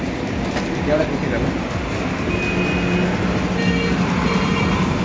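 Road traffic noise, with a vehicle engine running close by and a low steady hum in the second half.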